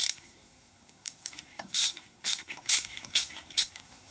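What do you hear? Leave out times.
Hand ratchet wrench clicking as it runs down the bolt on an ATV engine's starter coupling.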